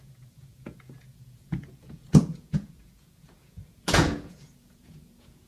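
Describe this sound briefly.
Knocks, clunks and thuds of things being handled at an open refrigerator and a kitchen counter.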